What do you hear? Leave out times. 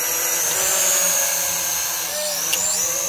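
S19 GPS quadcopter drone hovering, its propellers and motors giving a steady whine.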